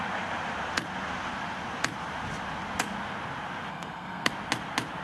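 Steady hum of highway traffic, with six sharp clicks: three about a second apart, then three in quicker succession near the end.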